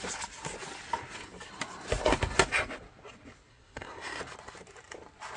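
Cloth rubbing over a carbon-fiber-finish plastic holster shell to wipe off pencil marks: faint, irregular wiping strokes, loudest a couple of seconds in.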